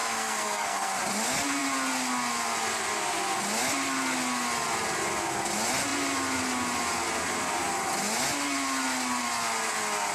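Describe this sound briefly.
Suter MMX 500 two-stroke V4 racing engine being blipped.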